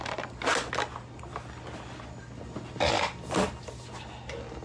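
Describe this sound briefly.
Plastic parts of a spray mop being handled and snapped together: scattered clicks and knocks with a short scraping rustle.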